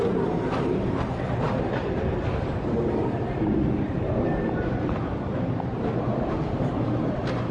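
The din of a busy railway station concourse: echoing crowd chatter and footsteps over a steady low rumble, with train sounds carrying from the tracks.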